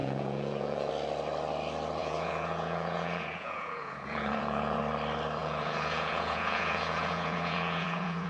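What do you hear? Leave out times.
Diesel tractor-trailer engine pulling away under power, the engine note breaking off and resuming at a new pitch several times as it changes up through the gears, slowly fading into the distance.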